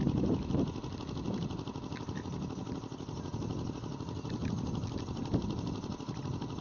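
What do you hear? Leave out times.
A small engine running steadily with a fast, even pulse.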